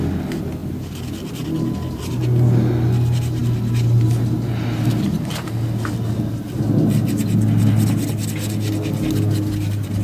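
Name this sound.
pencil writing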